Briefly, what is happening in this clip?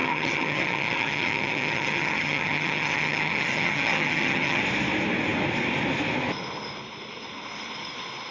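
Eurofighter Typhoon's twin EJ200 turbofans running at taxi power, a steady jet whine and rush.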